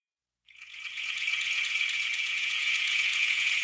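A percussion shaker rattling in a steady, continuous roll that fades in about a second in, after a brief silence, opening a samba-enredo recording.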